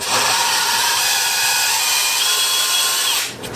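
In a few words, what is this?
cordless drill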